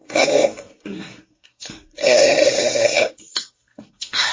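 A woman burping loudly: a short burp just after the start, then a longer, drawn-out one about two seconds in.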